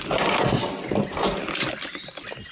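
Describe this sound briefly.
Handling noise from a collapsible mesh keep net on a small boat: irregular knocks, clatter and rustling against the hull.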